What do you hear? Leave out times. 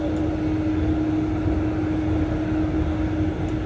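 Inside a passenger train carriage running at speed: a steady rumble from the train in motion with a constant low hum.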